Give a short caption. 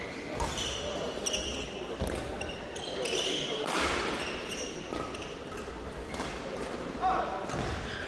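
Badminton rally.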